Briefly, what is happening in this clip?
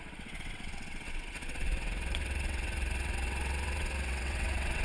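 Indoor go-kart engine running, heard from the driver's seat, its pitch rising and falling again and again as the kart speeds up and slows through the corners, over a heavy low rumble.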